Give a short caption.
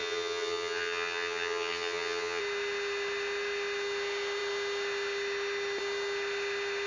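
Steady electrical hum with a strong note near 400 Hz over an even hiss, as heard on an aircraft's radio and intercom audio feed.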